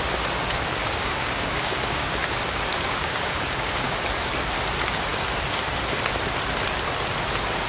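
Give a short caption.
Steady rain falling: an even hiss with scattered ticks of individual drops hitting surfaces.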